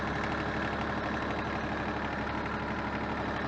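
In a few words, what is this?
tractor engine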